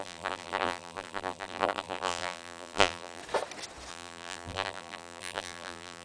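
Handling noise from a handheld camera being moved about: scattered clicks and rustles, with a few dull thumps about four and a half seconds in and near the end.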